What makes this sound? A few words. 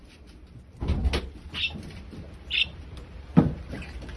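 dog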